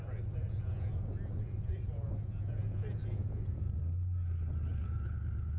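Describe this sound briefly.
Chevrolet Camaro autocross car's engine idling with a steady low hum that swells and shifts a few times.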